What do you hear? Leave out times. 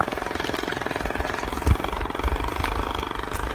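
Playing card held by a clothespin flapping against the spokes of a moving bicycle wheel, a fast motorcycle-like rattle.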